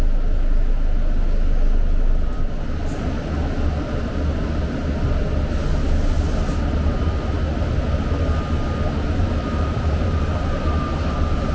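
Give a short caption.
London bus heard from inside while it runs: a steady low engine and road drone with faint rattles.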